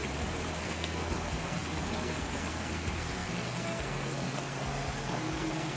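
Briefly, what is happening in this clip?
Steady rush of an indoor waterfall splashing into a rock pond, with a low steady hum underneath.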